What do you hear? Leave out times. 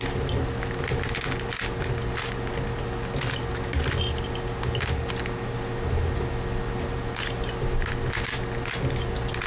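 Plastic speed cube being turned fast in the hands: quick, irregular clacks and clicks as its layers are twisted. A steady low hum runs underneath.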